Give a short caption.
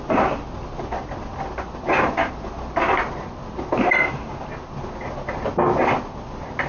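Hand metal snips cutting thin roofing sheet steel along a marked line.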